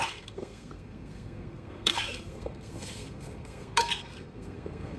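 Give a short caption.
Metal spatula scraping and clanking against a large metal wok as stir-fried cabbage and pork is turned and scooped out, over a light sizzle.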